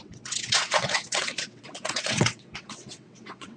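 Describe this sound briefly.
Foil wrapper of a trading-card pack crinkling and tearing as it is opened.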